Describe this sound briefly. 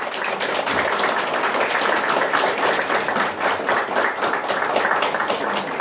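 Audience applauding.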